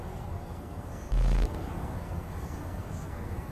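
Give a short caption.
Outdoor ambience.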